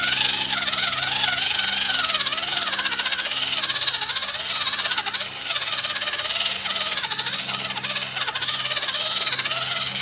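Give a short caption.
Small RC crawler's electric motor and gearbox whining, the pitch wavering up and down as the throttle changes, over a steady high-pitched hiss.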